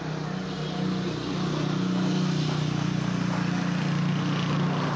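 An engine running steadily with an even, low drone over a background of street traffic noise.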